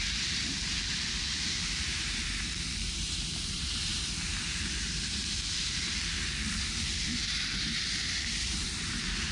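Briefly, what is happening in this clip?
Soapy foam being wiped with a wad of cloth close to the microphone.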